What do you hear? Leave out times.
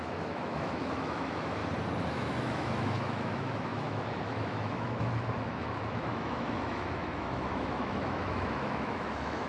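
Street traffic.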